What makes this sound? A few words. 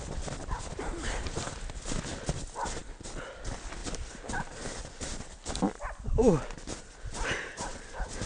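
footsteps in snow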